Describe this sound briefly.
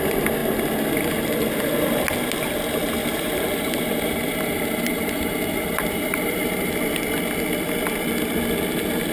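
Muffled underwater sound picked up by a GoPro in its waterproof housing: a steady low rumble of moving water.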